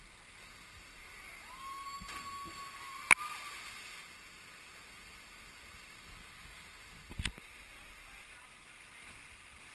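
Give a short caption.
Steady rush of a waterfall pouring into a canyon pool, heard from a camera at water level, with a few sharp knocks and splashes of water close to the camera.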